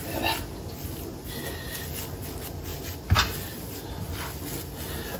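Hands squeezing and kneading raw mutton mince and chopped bacon on a chopping board, with one sharp knock a little over two and a half seconds in.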